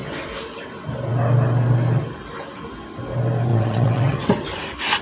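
Kitchen knife slicing through a tomato on a wooden cutting board, the blade scraping against the wood, with a few sharp knocks of the blade on the board near the end. A low hum swells and fades about every two seconds.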